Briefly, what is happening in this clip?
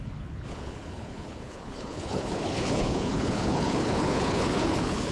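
Ocean surf breaking and washing up the beach, swelling and fading in waves, with wind rumbling on the microphone in gusts.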